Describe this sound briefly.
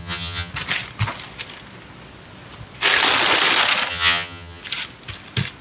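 Parchment paper rustling and crinkling as it is handled and the top sheet is peeled off a rolled-out ground-chicken pizza crust.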